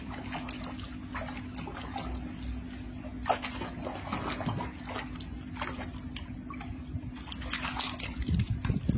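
Pool water splashing and sloshing as a dog wades in the shallow edge of a swimming pool, with irregular small splashes over a steady low hum.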